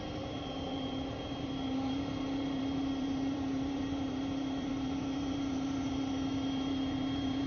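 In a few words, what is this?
crane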